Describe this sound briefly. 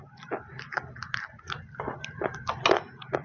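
Baked clay pot pieces being bitten and chewed close to the microphone: a quick, irregular run of sharp, dry crunches.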